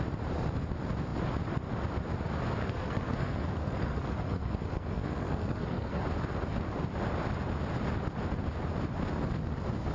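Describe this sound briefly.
Wind rushing over the microphone of a camera on a moving motorcycle, a steady heavy low rumble, with the motorcycle's running and road noise blended beneath it.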